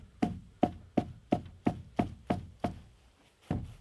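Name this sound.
wooden board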